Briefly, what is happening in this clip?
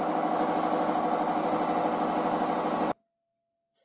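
Milling machine face-milling a steel workpiece.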